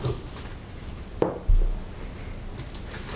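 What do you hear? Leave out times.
Tabletop handling noises while eating: light clicks and faint rustling of paper and foil wrappers.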